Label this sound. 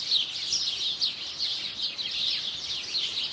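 songbird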